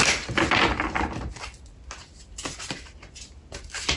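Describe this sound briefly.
A deck of tarot cards being shuffled and handled on a table: long runs of quick card clicks and flutters in several bouts, with short pauses between them.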